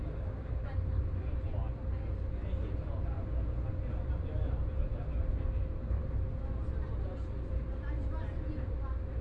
Neihu District, Taipei - Neihu Line (Taipei Metro)
from Xihu Station to Huzhou Station, Binaural recordings, Sony PCM D50 + Soundman OKM II
31 October 2013, ~17:00